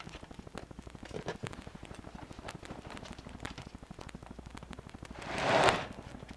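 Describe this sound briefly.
Ferret doing a weasel war dance: quick light clicks and scrabbling of its paws and claws on the floor and on clothes.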